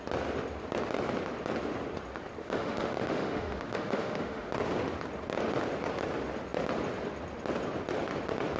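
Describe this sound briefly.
Aerial fireworks display.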